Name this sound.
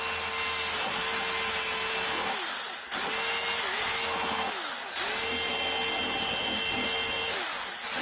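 electric drill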